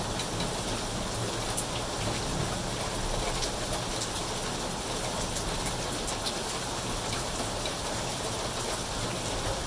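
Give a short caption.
Steady rain falling on foliage and pavement.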